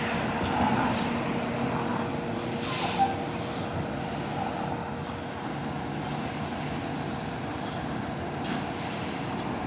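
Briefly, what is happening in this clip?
Fire truck siren as the apparatus drives off, its pitch sliding down as it goes, over the sound of the truck.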